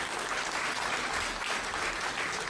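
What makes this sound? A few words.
applause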